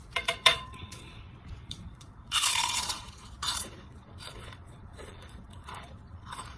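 Eating sounds from a spicy pounded cucumber salad (tam taeng) eaten by hand: crunchy bites and chewing of raw cucumber. The loudest crunch comes about two and a half seconds in, with a second about a second later, among smaller clicks.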